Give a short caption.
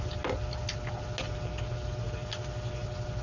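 Eating sounds: a wooden spoon scooping rice from a tray and mouth sounds of chewing, heard as scattered sharp clicks and taps.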